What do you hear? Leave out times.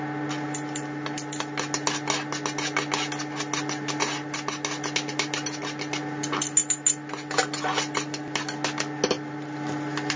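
A stainless steel spoon clinking and scraping against a granite-coated pot as food is stirred, in quick irregular clicks and knocks.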